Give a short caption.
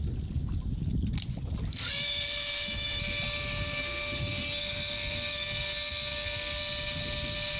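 Electric jigging reel's motor whining as it winds in line.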